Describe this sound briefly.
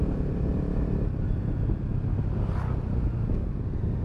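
Yamaha XSR 155's single-cylinder engine running at cruising speed under the rider. Its note steps in pitch a few times along the way.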